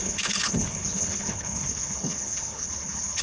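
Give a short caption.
Steady high-pitched drone of insects.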